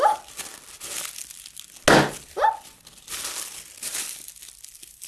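Bubble wrap being squeezed and crinkled in the hands, with one loud, sharp pop about one and a half seconds in as a bubble bursts. A brief rising squeal follows the pop.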